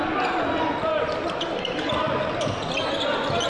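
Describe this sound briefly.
Live game sound in a large gym: a basketball bouncing on the hardwood court amid crowd and player voices.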